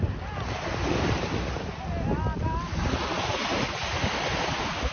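Small sea waves breaking and washing over the shallows at the shore, with wind buffeting the microphone. The wash grows louder about three seconds in as a wave breaks close by.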